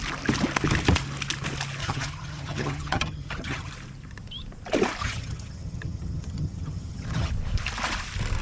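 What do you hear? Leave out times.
A hooked fish thrashing at the surface beside a kayak.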